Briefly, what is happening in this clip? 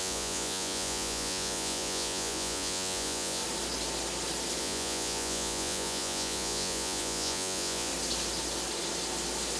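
Flood coolant gushing and splashing over a spinning steel workpiece on a lathe as a carbide-shank boring bar cuts a bore, with a steady machine hum underneath.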